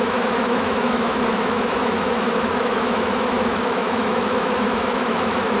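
A swarm of honey bees buzzing around a hive box as a steady, even hum.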